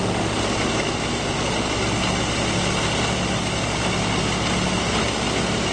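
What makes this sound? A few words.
wood chipper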